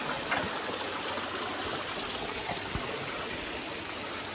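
Shallow stream running over rocks and boulders, a steady rushing of water, with a soft thump about three seconds in.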